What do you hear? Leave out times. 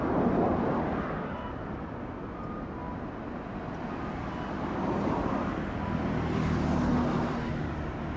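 City street traffic, with vehicles passing in repeated swells and fades.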